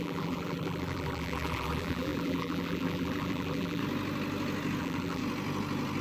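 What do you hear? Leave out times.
Mahindra 475 DI XP Plus tractor's four-cylinder diesel engine running under load while the tractor is stuck in deep mud.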